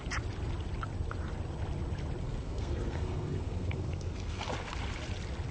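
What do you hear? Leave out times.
Steady outdoor background of low wind rumble and lapping water.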